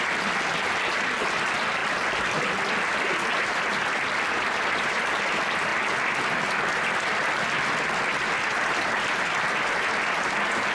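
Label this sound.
audience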